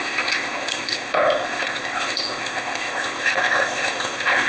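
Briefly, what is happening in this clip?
Crinkling and rustling of a clear plastic bag.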